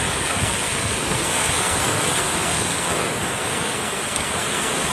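Steady wash of sea surf mixed with wind noise on the microphone, even throughout with no distinct breaking waves.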